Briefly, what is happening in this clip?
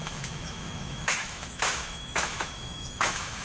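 Woody brush being cleared by a man working through undergrowth.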